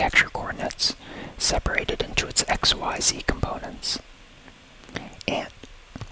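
A man whispering close to the microphone, ASMR-style, with a short lull about four seconds in.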